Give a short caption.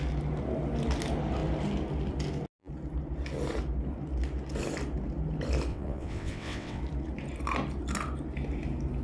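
Drinking iced peach tea from a plastic cup.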